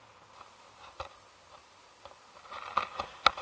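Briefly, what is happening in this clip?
Handling noise on the camera: a single click.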